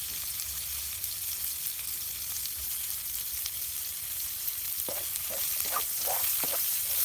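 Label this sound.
stir-fry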